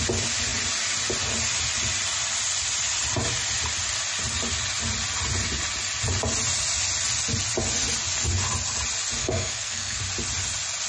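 Spiced vegetables and green chillies sizzling steadily in oil in a non-stick pan while a spatula stirs them. A few soft scrapes and taps of the spatula against the pan come at irregular moments.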